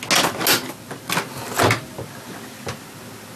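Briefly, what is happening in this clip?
RV refrigerator doors being handled.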